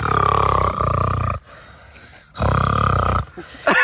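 Two loud growling roars, the first over a second long and the second shorter, with about a second's pause between, made as a mock lion's roar.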